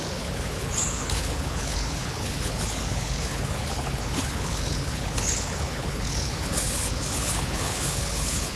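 Outdoor ambience: a steady low rumble with a short high chirp about every four to five seconds, and light crackles in the second half.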